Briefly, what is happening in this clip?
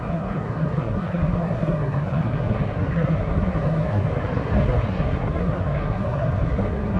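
Steady low drone of a passing ro-ro cargo ship's engines, a constant deep hum under a rushing noise.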